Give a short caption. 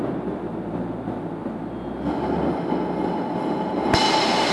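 WS65 skid steer loader's engine running as the machine drives about.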